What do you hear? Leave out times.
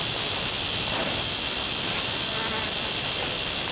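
A steady, high-pitched chorus of insects in the woods, in several even bands.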